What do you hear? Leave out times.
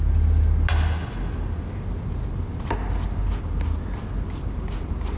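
A paintbrush and painting gear being handled.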